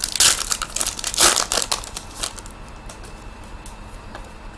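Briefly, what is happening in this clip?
Trading card pack wrappers crinkling and cards rustling as they are handled.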